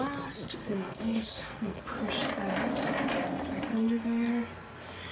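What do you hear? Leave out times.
A person's voice talking quietly and indistinctly.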